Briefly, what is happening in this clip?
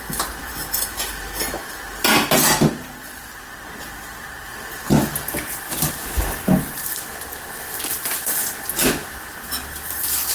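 Steel knife clattering and scraping against a stainless-steel sink draining board while a rabbit is skinned.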